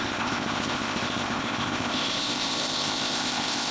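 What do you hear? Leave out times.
Homemade belt-driven circular sawmill, its engine running steadily while the large blade rips lengthwise through a teak heartwood log.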